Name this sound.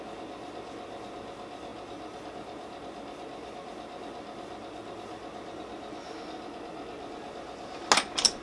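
hum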